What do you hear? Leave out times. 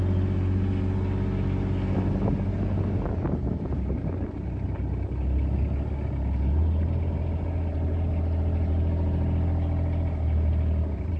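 Utility vehicle engine running, heard from inside the cab while driving slowly over a rough, muddy track.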